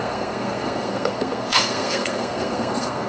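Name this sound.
drill press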